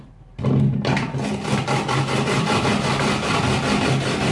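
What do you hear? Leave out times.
Hand-cranked Tupperware Profi Chef rotary drum grater with its coarse grating drum, shredding radishes: a steady rasping grind while the crank turns.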